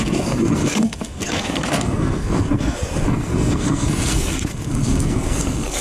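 Wind buffeting the microphone, a loud uneven rumble, with scattered clicks and knocks over it.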